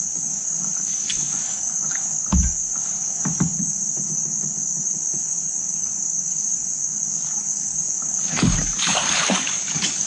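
Steady high-pitched chorus of insects singing, with a couple of soft knocks early on and a short run of knocks and rustling noise near the end.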